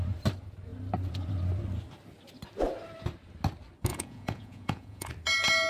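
Butcher's cleaver chopping beef on a wooden log block: a dozen or so sharp, irregular chops. A low engine rumble stops about two seconds in, and a brief bright ringing tone sounds near the end.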